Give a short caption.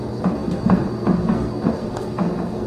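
Dry-erase marker writing on a whiteboard: a string of short, irregular strokes and taps as letters are drawn.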